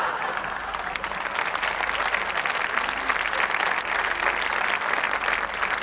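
Studio audience applauding in response to a punchline. A swell of crowd noise at the start turns into dense, steady clapping.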